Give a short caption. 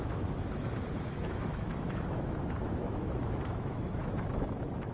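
Wind buffeting a GoPro's microphone on a moving bicycle: a steady, loud rushing noise, heaviest at the low end, with a few faint ticks.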